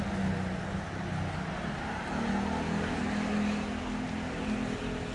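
Street traffic with a vehicle engine running, a steady low hum over road noise.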